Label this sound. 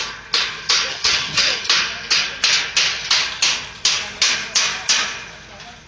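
strikes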